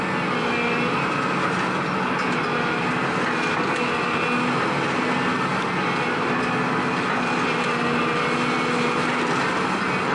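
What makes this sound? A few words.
hydraulic hammer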